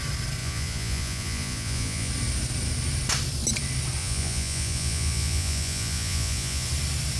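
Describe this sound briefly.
Compressed air hissing steadily from a handheld tire inflator into an off-road tire, filling it through a freshly fitted Kolbe emergency valve stem.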